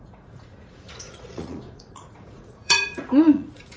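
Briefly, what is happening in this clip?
Spoons and chopsticks clinking against ceramic bowls at a meal.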